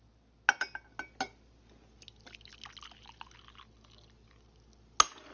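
Hot coffee poured from a drip coffee maker's glass carafe into a glass jar: a few light glass clinks, a quiet pour, then one sharp crack near the end as the jar breaks from the heat of the coffee.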